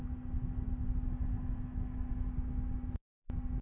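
Steady background hum with a low rumble. It cuts out to dead silence for a moment about three seconds in, and a short click follows.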